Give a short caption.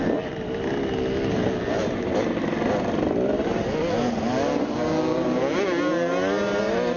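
Motocross bike engine heard from on board as it is ridden, revving up and falling back again and again as the rider works the throttle through the track's jumps and turns. It runs over a constant rushing noise.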